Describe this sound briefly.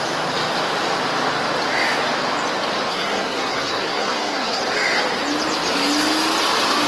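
Steady road traffic noise.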